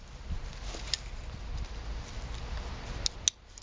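A few sharp clicks of harness straps and buckles being adjusted on a backpack rig, over a steady low rumble. Two of the clicks come close together late on.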